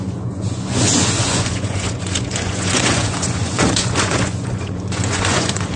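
Cardboard carton being opened by hand: flaps and packing tape pulled and torn, and plastic wrapping crinkling, with a sharp snap about three and a half seconds in and another at the end.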